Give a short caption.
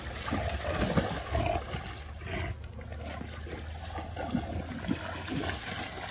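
Water splashing and sloshing as a Boerboel wades through a shallow river, with irregular soft splashes.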